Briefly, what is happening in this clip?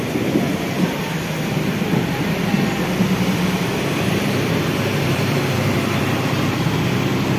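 Large intercity bus's diesel engine running as it moves off, a steady low drone.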